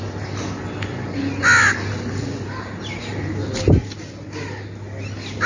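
Common myna giving two short harsh calls, about one and a half seconds in and again near the end, over a steady low hum. A single loud thump comes about three and a half seconds in.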